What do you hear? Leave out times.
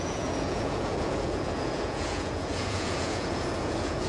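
Diesel-electric freight locomotive pulling away with a train of auto rack cars.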